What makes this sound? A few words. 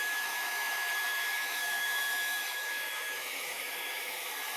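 hair dryer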